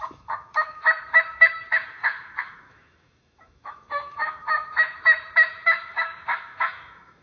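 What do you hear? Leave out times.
Turkey calling.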